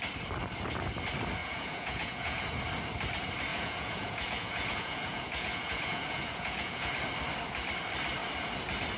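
Hankyu 1000-series electric train passing through a level crossing, its wheels clattering over the rail joints in a quick, uneven run of clacks.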